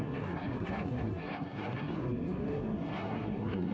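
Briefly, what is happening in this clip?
Jet noise from Aermacchi MB-339 trainers' turbojet engines as the formation flies past, a steady roar throughout.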